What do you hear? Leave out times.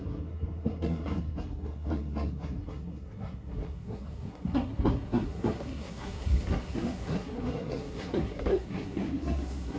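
Seibu electric commuter train heard from the driver's cab.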